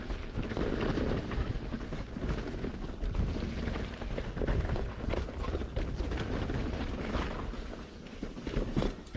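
Commencal mountain bike rolling fast down a dry dirt trail: tyres crunching over dirt and roots, with frequent clicks and knocks from the bike rattling over bumps, under a steady low rumble of wind on the microphone.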